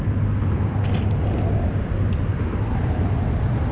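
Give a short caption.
Steady low rumble throughout.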